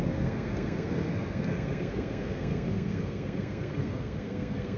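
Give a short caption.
Airliner cabin noise during the landing rollout: a heavy rumble of engines and wheels on the runway that eases as the plane slows toward taxi speed.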